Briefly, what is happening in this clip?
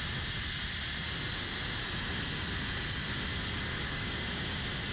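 A 3-inch cinewhoop FPV drone's motors and ducted propellers whining at a fairly steady, high pitch that wavers slightly, over a steady rushing noise.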